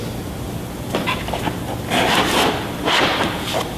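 Plastic-housed laser units being pushed into the foam cutouts of a hard carrying case: a few light clicks, a stretch of rubbing about two seconds in, and a short, louder knock-and-scrape about three seconds in.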